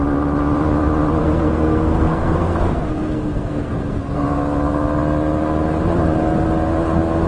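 Yamaha WR single-cylinder dirt bike engine running steadily under way, with wind and road rush over the camera mount. The engine eases off about two and a half seconds in, then picks up again at a slightly higher pitch about a second and a half later.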